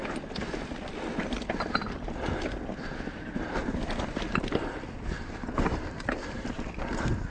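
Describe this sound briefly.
Mountain bike riding over a rocky, loose-stone trail: tyres crunching and knocking over rocks while the bike rattles and clatters in a steady, uneven patter of small knocks.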